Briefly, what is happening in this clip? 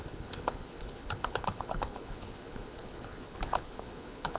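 Typing on a computer keyboard: irregular runs of quick keystrokes with short pauses between them.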